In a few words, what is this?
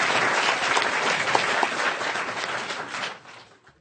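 applause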